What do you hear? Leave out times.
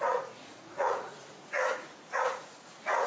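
A small dog barking.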